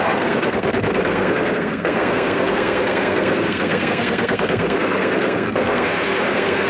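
Battle sound on a war film soundtrack: sustained rapid machine-gun fire, near-continuous, with brief breaks about two and five and a half seconds in.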